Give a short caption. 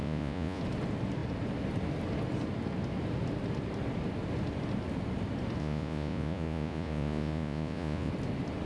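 Steady engine and airflow noise inside the cabin of a Boeing 787-8 on final approach, an even low rumble that does not change.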